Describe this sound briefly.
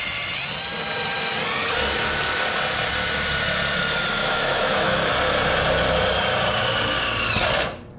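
Power drill with a step drill bit cutting through sheet-metal core support.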